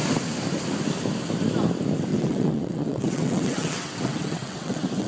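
Ocean surf breaking and washing up the beach, with wind buffeting the microphone in an irregular low rumble.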